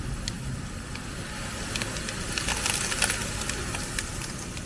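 Sausages sizzling on a small electric contact grill, a steady hiss with scattered crackles and a few light clicks of metal tongs, over a low background rumble.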